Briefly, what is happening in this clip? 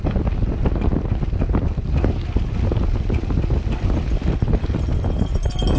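Wind buffeting the microphone of a GoPro action camera on a moving mountain bike: a loud, steady low rumble.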